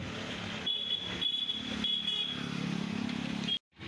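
Motor traffic along a town street, a vehicle engine running, with a short high-pitched tone about a second in and again about two seconds in. The sound cuts off suddenly just before the end.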